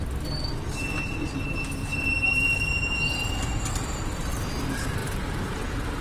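Scania OmniLink city bus running with a steady low rumble; about half a second in, a thin high-pitched squeal rises over it and holds for about three seconds.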